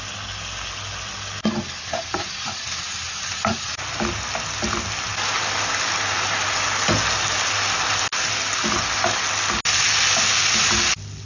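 Diced chicken and onion frying in a pan, a quiet sizzle with occasional knocks against the pan as it is stirred. The sizzle grows louder partway through and cuts off suddenly near the end.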